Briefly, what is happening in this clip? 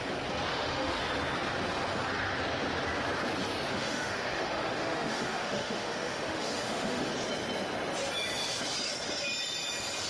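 A long, heavy freight train's wagons rolling past, the wheels squealing on the rails and clicking over the rail joints.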